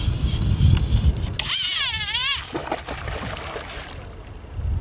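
A fly reel's drag buzzing for about a second, its pitch wavering up and down, as a hooked rainbow trout pulls line off the reel.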